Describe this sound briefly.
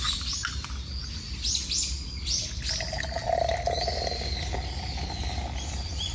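Small birds chirping and twittering in woodland.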